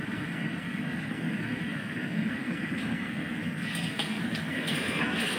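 Crabs deep-frying in a wok of bubbling oil over a gas burner: a steady rushing sizzle and burner rumble, with a few light clicks of a metal spatula against the wok from about three and a half seconds in.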